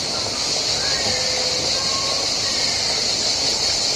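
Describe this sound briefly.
A chorus of cicadas singing.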